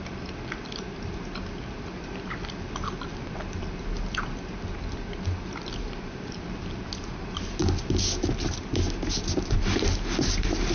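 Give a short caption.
Soft, sticky candy dough squeezed and stretched between the fingers close to the microphone, with faint scattered clicks.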